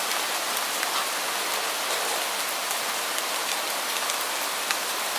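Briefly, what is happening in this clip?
Steady rain: an even hiss with a scatter of small drop ticks throughout.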